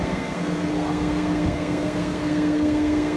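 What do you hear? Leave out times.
Chairlift drive machinery humming steadily at the lift station, a constant low drone that grows gradually louder.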